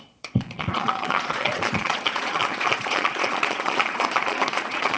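Audience applauding at the end of a talk, a dense steady clatter of clapping that starts under a second in, after a couple of dull knocks.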